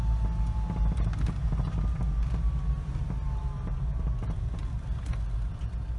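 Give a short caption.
A vehicle driving on a wet road, heard from inside the cab: a steady, heavy low rumble of engine and road noise, with a faint whine that rises and falls in pitch.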